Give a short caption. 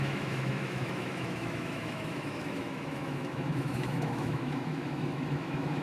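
Rover 3500S's 3.5-litre V8 engine pulling the car round a circuit, heard from inside the car. The engine note climbs under acceleration several times and eases off in between.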